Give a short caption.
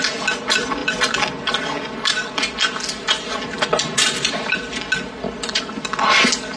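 Wooden chopsticks clicking and scraping against a bowl as rice is stirred and shovelled in, in quick irregular clicks.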